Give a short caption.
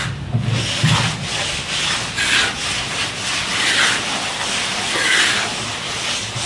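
Pointed steel trowel scraping and smoothing wet cement render on a wall in repeated irregular rasping strokes.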